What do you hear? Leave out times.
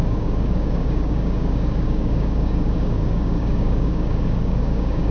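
Steady low rumble of an idling vehicle engine, with a faint constant whine above it.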